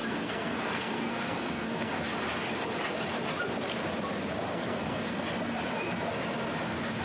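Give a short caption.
Freight train of covered hopper cars rolling past: a loud, steady rumble of steel wheels on rail with rapid clickety-clack over the rail joints and a steady low hum underneath.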